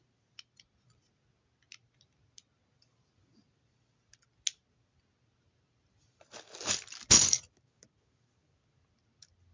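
Close handling noise: a few faint scattered clicks, then a brief crackling, crumpling rustle about six and a half seconds in, the loudest sound, followed by a couple more faint clicks.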